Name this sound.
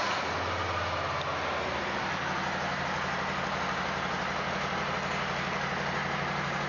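motorcycle engine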